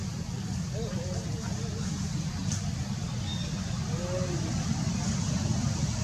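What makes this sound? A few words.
engine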